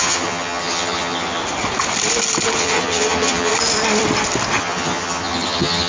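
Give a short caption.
A pitbull's paws thudding and scrabbling on sandy forest ground as it leaps at a springpole and lands again, with rustling of grass and litter.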